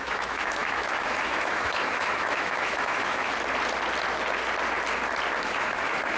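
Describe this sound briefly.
Audience applauding.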